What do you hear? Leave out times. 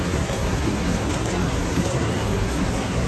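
Steady roar of a glacial mountain torrent.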